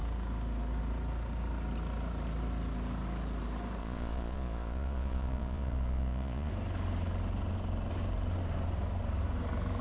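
A dinghy's outboard motor running steadily under way, a low drone that grows stronger and rougher about halfway through.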